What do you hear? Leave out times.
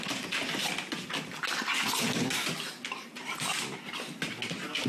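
A dog play-fighting with a person's hand at close range: irregular scuffling and handling noise mixed with the dog's own sounds.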